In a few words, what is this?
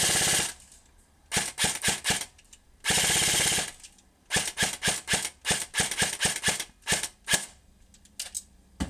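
airsoft gun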